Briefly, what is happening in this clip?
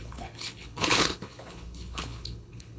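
Crinkling of a Masako seasoning sachet being handled and opened, in scattered short bursts.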